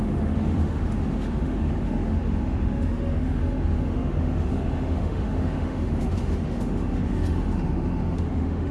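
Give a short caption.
Interior running noise of an Isuzu Erga city bus under way: a steady low rumble of the diesel engine and road noise, with a drivetrain note that rises and falls as the bus changes speed.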